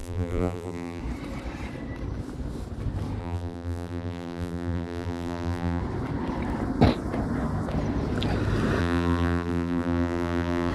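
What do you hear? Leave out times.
Outdoor street ambience: wind rumbling on the microphone and road traffic going by.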